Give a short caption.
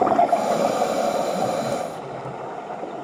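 Scuba breathing through a regulator underwater, heard as two long rushing, bubbling breaths.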